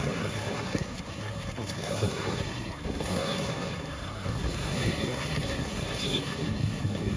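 Jeep Grand Cherokee engine running at low speed as it slowly tows a camping trailer past, a steady low rumble that grows louder toward the end as the vehicle comes close.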